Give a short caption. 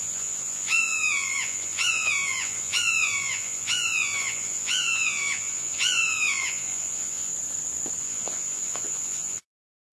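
A hawk calling.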